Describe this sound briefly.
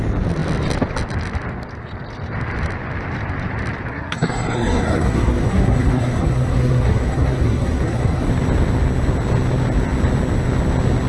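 Onboard sound of a radio-controlled model airplane's electric motor and propeller running under throttle, with wind rushing over the microphone.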